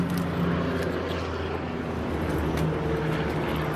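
Semi-truck's diesel engine idling with a steady low hum.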